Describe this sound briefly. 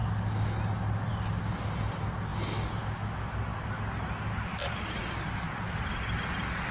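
Crickets and other insects chirping steadily over a low outdoor rumble.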